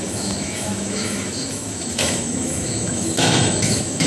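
Crickets chirping faintly in a steady, even rhythm of high chirps. A sharp knock about three and a half seconds in, with lighter clicks around it, is the loudest sound.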